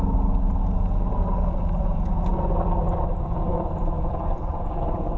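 Steady rumble of wind buffeting the microphone of a camera on a moving bicycle riding along a paved trail.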